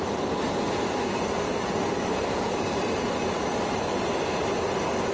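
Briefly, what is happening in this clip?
Steady whine and rush of a jet turbine engine running, even and unchanging, with a thin constant whine over the noise.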